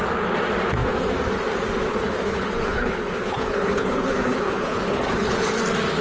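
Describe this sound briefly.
Honey bees buzzing in a steady hum on a brood frame held close.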